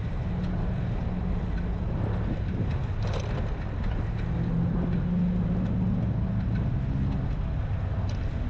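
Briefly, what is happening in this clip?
Wind buffeting the microphone and tyre rumble from a bicycle ridden along a paved path, with scattered short clicks and rattles.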